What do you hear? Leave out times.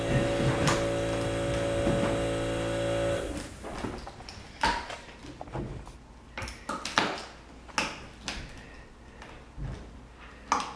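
Handheld power saw running steadily as it cuts into the base of a wooden newel post, with sharp knocks as the blade catches.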